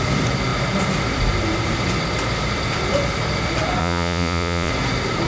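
Steady room noise, a constant low hum and hiss with a few faint steady tones, with no distinct events.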